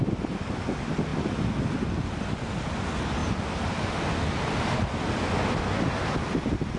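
Wind buffeting the microphone: a steady, fluttering rush heaviest in the low end.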